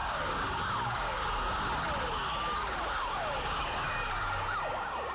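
Several sirens wailing at once, their pitch sweeping down over and over in overlapping cycles over a low rumble, fading out near the end.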